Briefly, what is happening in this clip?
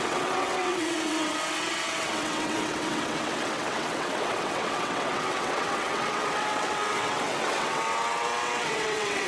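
BMW S1000RR inline-four engine heard onboard at track speed, over a steady rush of wind on the microphone. Its pitch falls in three long sweeps as the bike slows for corners and climbs again between them.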